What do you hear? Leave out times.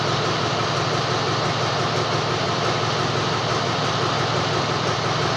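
Diesel locomotive engine idling steadily with a low, even hum while the train stands at the platform.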